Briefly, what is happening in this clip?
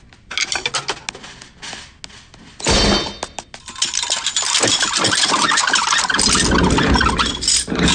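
Clinking, rattling and knocking of drum-kit hardware as the pieces are moved into place.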